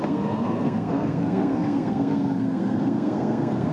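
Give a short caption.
BriSCA F1 stock cars racing, several engines running together with their notes rising and falling and overlapping.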